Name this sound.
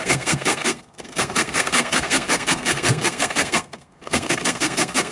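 kitchen utensil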